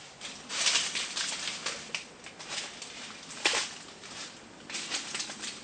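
Footsteps crunching through dry leaf litter and undergrowth, with irregular crackles and rustles of leaves and twigs.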